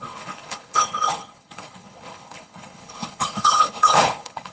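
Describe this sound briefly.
Goats bleating while a doe licks her newborn, still-wet kids clean, with straw rustling under them.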